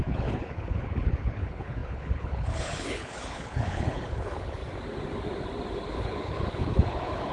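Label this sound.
subway train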